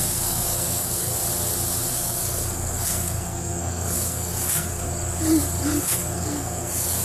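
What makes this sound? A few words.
insects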